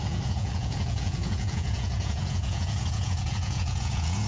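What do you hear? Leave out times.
Loud, steady low rumble of cruising car engines rolling past at low speed.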